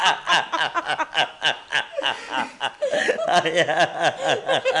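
Several people laughing together, men and a woman, in quick rhythmic ha-ha pulses that keep going without a break.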